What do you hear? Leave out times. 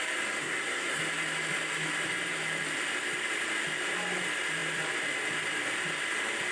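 Commercial electric burr coffee grinder running steadily as it grinds whole coffee beans into a steel dosing cup.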